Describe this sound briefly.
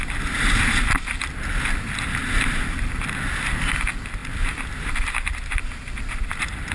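Skis swishing through deep powder snow in repeated swells, one with each turn, with a few sharp knocks.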